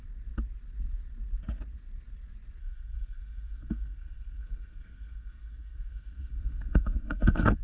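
Wind buffeting the camera microphone with a steady low rumble, broken by a few light knocks and rustles that bunch together near the end.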